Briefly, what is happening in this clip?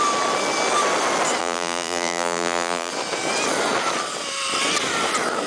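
Zipline trolley running along a steel cable: a whine that rises in pitch as it picks up speed, holds steady.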